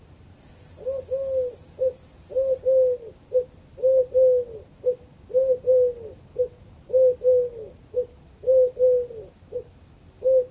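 A bird cooing: a three-note phrase of two drawn-out notes and a short one, repeated about seven times at roughly one-and-a-half-second intervals, starting a second or so in.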